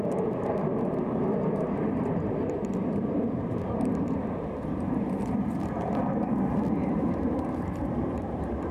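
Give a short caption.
Street ambience of indistinct voices over a steady low rumble.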